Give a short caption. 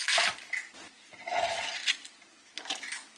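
A chef's knife cutting through Korean green onion stalks on an end-grain wooden cutting board.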